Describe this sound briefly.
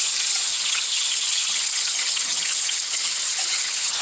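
Meat sizzling as it fries in a hot pan, a steady hiss with scattered small pops.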